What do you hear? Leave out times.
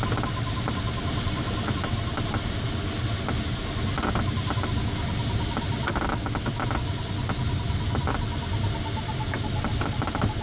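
Airflow rushing steadily past a glider's cockpit. Over it the audio variometer beeps.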